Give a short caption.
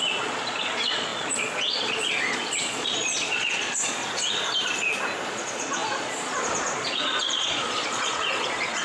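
Songbirds chirping and calling, many short overlapping notes.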